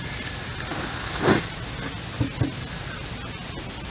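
A rag wiping old grease off a pop-up camper's lift screw drive, over a low steady hiss: one brief rub about one and a half seconds in, then two light knocks close together.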